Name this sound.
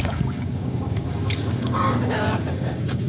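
chicken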